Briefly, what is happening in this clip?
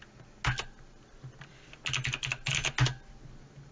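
Typing on a computer keyboard: two runs of quick keystrokes with a few single, louder key presses between them.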